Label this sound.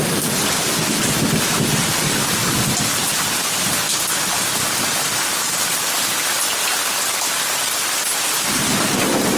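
thunderstorm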